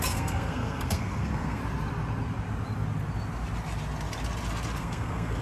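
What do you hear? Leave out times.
Steady low rumble of road traffic, with a few light clinks and taps of glassware and metal at the espresso bar scattered through it.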